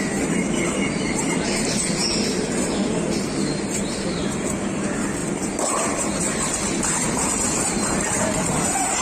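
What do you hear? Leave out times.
Steady murmur of an indoor kabaddi hall.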